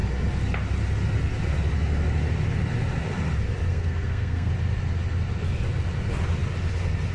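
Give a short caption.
LiAZ-5292.22 city bus heard from inside the passenger cabin: a steady low engine rumble, with two light clicks.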